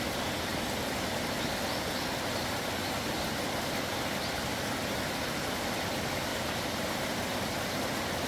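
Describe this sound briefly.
Steady rushing of a mountain stream's running water.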